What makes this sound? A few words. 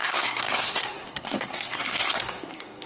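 card pack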